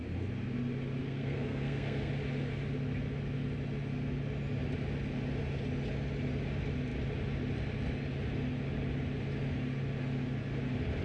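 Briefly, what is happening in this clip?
Road cold-milling machine with a 1 m drum at work.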